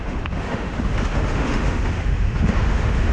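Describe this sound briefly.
Mountain bike riding fast down a wet, rocky dirt trail: steady wind rush over the action camera's microphone, with the tyres rolling over dirt and rocks and frequent short knocks and rattles as the bike hits bumps.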